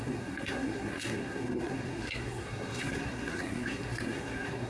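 A person quietly chewing a mouthful of fried chicken sandwich: faint, scattered mouth clicks and smacks over a low steady hum.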